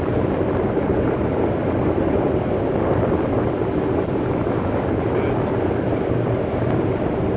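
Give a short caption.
A cargo ship's engine and machinery running with a steady low hum, heard from the deck while the ship moves slowly through the harbour.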